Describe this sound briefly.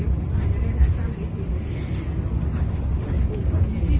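Steady low road and engine rumble inside a moving vehicle cruising along a highway.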